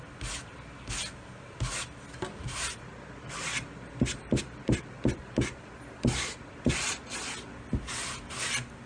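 A rag rubbing paint onto a rough wooden pallet board in repeated swishing strokes, a little more than one a second. About halfway through, a quick run of sharp knocks on the wood rings out louder than the strokes.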